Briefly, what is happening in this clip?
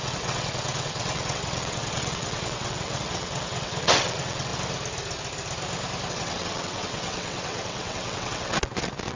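Harley-Davidson motorcycle's V-twin engine idling steadily.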